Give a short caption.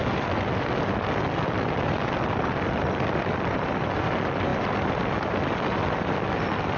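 DJI Phantom 4 quadcopter's motors and propellers running in flight, heard from a camera mounted on the drone: a steady, loud whooshing whir with a faint low hum underneath.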